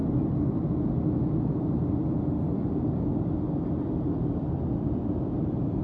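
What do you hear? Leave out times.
Steady in-cabin drone of a Boeing 737-800 in flight, the rush of airflow and the hum of its CFM56-7B27 engines heard from a window seat.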